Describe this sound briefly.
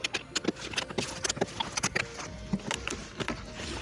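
Hard plastic rifle case being handled: a quick, irregular run of sharp plastic clicks and knocks.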